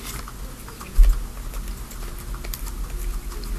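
Stack of trading cards from a freshly opened foil pack being handled and squared up in the hands: faint, scattered light clicks, with one low thump about a second in.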